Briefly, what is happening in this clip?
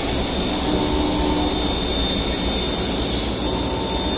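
CNC lathe running, its spindle turning a brass workpiece under the cutting tool.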